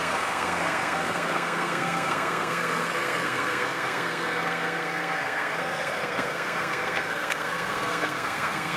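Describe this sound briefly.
New Holland T7.245 tractor's six-cylinder diesel engine running steadily under load while pulling a reversible plough through the soil.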